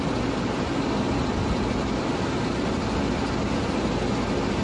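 Steady machinery noise of a plant mechanical room: an even rumble and hiss with a faint steady hum, from running equipment.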